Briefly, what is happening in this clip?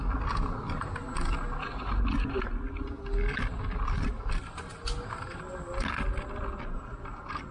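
Ninebot ES2 electric kick scooter ridden over a concrete street: irregular rattles and knocks as it goes over bumps and joints, over a low rumble.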